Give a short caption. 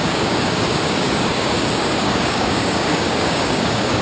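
River water rushing over a rocky rapid close by: a steady, unbroken whitewater rush with no change in level.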